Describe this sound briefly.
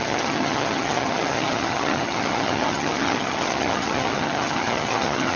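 Steady rain falling, an even patter through the whole stretch. A few sharp clicks of a spoon against the stainless steel mixing bowl.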